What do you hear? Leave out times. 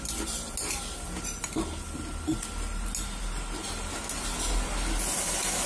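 Motor traffic passing close by: a low engine rumble throughout.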